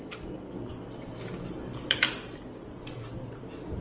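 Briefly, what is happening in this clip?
Eating with the hands: close-up chewing and the small wet clicks and smacks of fingers mixing rice and curry on plates, scattered through, over a low steady hum.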